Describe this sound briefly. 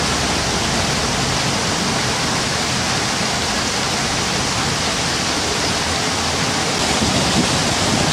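Steady rushing noise of wind outdoors, even and unbroken.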